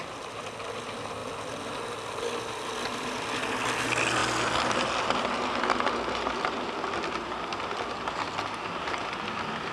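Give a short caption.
Model train locomotive and freight cars rolling along the track, with wheels clicking and rattling over the rails.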